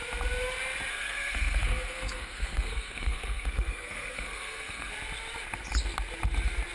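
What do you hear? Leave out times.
Go-kart motor heard from onboard, its whine rising in pitch as the kart accelerates out of each corner and dropping off again, several times over. Underneath runs a heavy low rumble, with a few short knocks.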